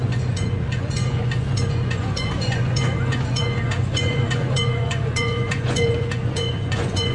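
Amusement-park ride-on train running along its track: a steady low rumble with regular clicks, about three a second, from the wheels on the rails.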